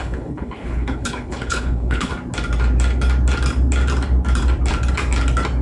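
Metal spoon stirring in a glass of hot milk, clinking lightly against the glass several times a second.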